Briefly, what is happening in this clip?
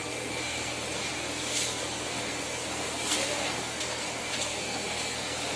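Steady hum of running machinery and fans.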